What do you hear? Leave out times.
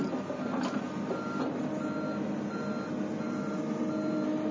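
Komatsu PC300-8 hydraulic excavator's diesel engine running as it travels on its tracks.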